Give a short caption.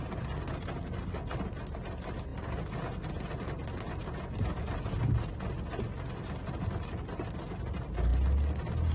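Toyota Camry driving on a wet road: steady rumble and tyre noise.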